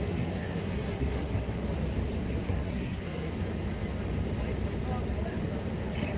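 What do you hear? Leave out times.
Steady low engine drone, most likely a fire engine running to supply the hose lines, with people talking faintly behind it.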